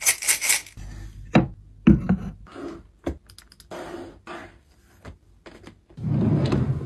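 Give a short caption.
Small desk objects being handled and set down, with scattered light clicks and knocks.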